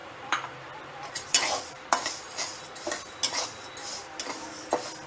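Metal spatula stirring and scraping urad dal around a metal kadhai as it dry-roasts: repeated scrapes of metal on metal with the grains rustling, about two strokes a second.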